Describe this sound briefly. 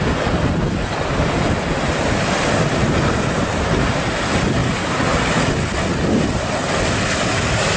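Breaking waves and rushing surf, with heavy wind noise buffeting the microphone.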